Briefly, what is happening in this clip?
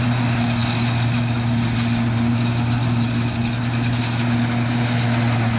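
Heavy diesel farm machinery running steadily: a self-propelled forage harvester working through maize, its engine holding a constant low hum under load.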